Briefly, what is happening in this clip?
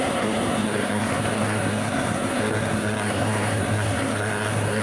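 Diamond DA40 light aircraft's piston engine and propeller droning steadily, heard inside the cabin, with a constant low hum beneath a wide rushing noise.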